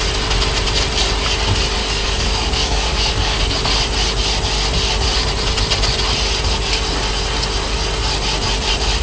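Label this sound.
paper towel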